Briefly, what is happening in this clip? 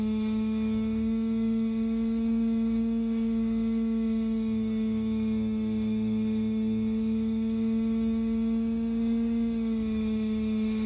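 Supertigre G51 two-stroke glow engine of an RC model plane running steadily in flight, heard from a camera on the plane.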